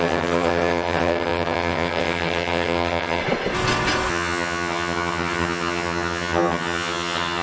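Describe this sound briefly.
Steam locomotive hauling its train past, wheels clattering over the rail joints.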